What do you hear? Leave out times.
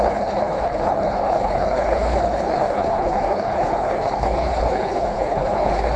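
Jeep Wrangler engine running at crawling speed as the Jeep climbs over rocks close by, growing louder as it passes overhead.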